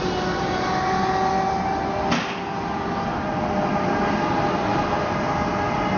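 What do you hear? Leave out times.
Mobile crane's engine running, its whine climbing slowly in pitch as it works a concrete bridge beam into place.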